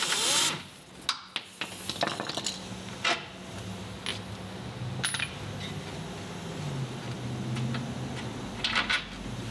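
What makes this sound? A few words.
impact wrench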